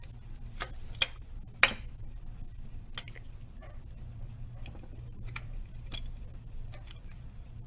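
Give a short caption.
Irregular metallic clinks and taps of hand tools and timing-chain parts being handled on the engine.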